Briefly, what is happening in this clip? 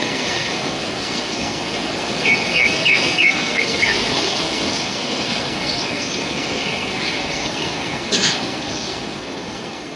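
Steady rushing of a broad river.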